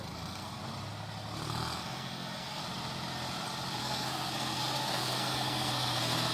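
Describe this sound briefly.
Farm tractor's diesel engine running under load as its front loader digs and lifts soil.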